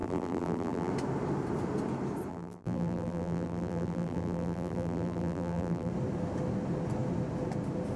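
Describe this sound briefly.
Steady in-flight cabin noise of an Airbus A320neo: air rushing past the fuselage over the hum of its CFM LEAP-1A engines.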